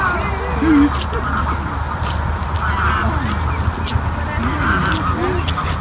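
A flock of geese honking, many short calls overlapping, faint, over a low steady rumble.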